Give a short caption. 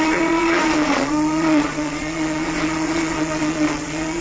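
Brush cutter motor running steadily at high speed while cutting grass and weeds.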